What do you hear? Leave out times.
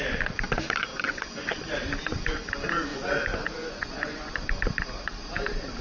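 Indistinct conversation among several people.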